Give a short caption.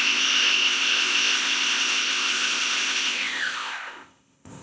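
Food processor motor shredding a potato through its shredding disc, running steadily with a constant whine.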